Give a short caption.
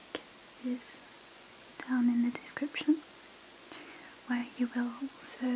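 A woman's soft-spoken voice talking quietly close to the microphone in short phrases with brief pauses.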